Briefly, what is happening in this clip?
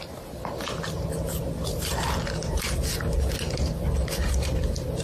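Small dog gnawing on a wooden gate bar, its teeth crunching and scraping the wood in a run of quick irregular clicks.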